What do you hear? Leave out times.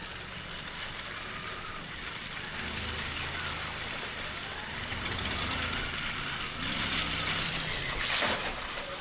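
Off-road SUV engine running and revving as it tries to pull out of mud, with wind buffeting the microphone.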